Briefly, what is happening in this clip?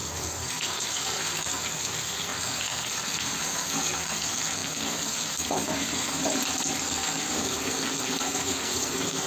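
Koi fish parcels wrapped in bottle gourd leaves simmering in sauce in a frying pan, a steady bubbling sizzle.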